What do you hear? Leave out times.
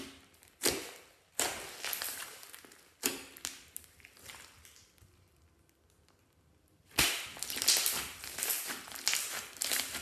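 Hands squeezing, folding and pressing a large mass of glossy slime mixed with foam beads.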